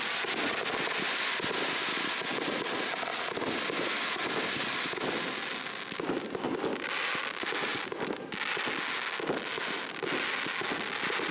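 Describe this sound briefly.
Aerial fireworks bursting and crackling in a dense barrage.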